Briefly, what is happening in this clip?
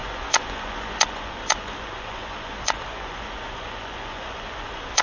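Computer mouse clicking: around ten sharp single clicks at irregular intervals over near-silent room tone.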